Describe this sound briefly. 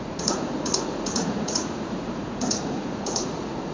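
Computer mouse button clicking, about eight faint, separate clicks at uneven intervals.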